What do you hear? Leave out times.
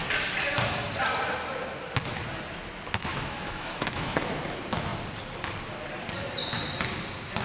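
Basketball game on an indoor court: a ball bouncing, players' voices calling out, and short high squeaks at several points, all echoing in a large hall.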